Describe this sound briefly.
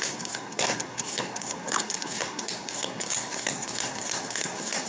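A deck of oracle cards being overhand-shuffled by hand.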